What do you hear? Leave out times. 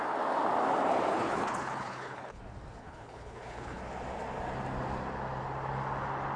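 2016 Mercedes-Benz E-Class saloon driving past.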